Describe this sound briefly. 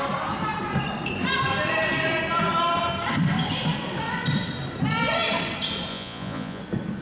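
Floorball match sounds in a large sports hall: players' voices calling out, echoing, over repeated sharp clacks of sticks on the plastic ball.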